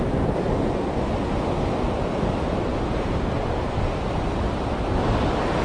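Ocean surf breaking and washing up a sandy beach, with wind buffeting the microphone as a steady low rumble. The wash grows brighter and hissier about five seconds in.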